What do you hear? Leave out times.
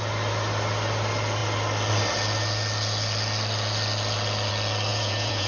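Case IH 635 Module Express cotton picker running in the field, its six-cylinder Iveco engine and cotton-blowing system making a steady drone: a strong low hum under a broad hiss.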